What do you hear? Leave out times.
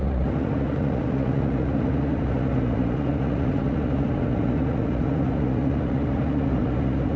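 2002 Bobcat S250 skid-steer loader's diesel engine running steadily, heard from inside the cab as the machine drives.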